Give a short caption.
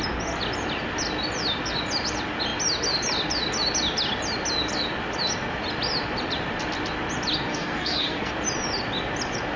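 Japanese white-eye singing.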